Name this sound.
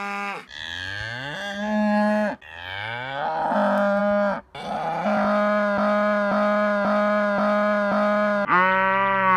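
snowmobile engine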